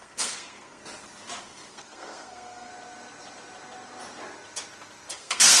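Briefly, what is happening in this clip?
Textile weaving machinery running with a low steady hum and scattered mechanical clicks and knocks.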